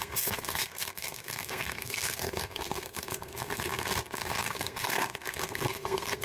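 Foil wrapper of a Topps Chrome baseball card pack crinkling and tearing as fingers pull it open, a quick run of sharp crackles.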